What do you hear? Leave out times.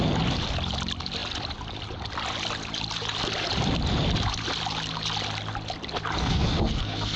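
Sea water rushing and splashing around a surfboard and a waterproof action camera at water level while paddling.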